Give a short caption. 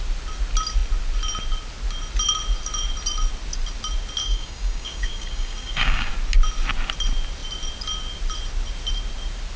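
A small bell on a hunting dog's collar tinkling in irregular bursts as the dog moves.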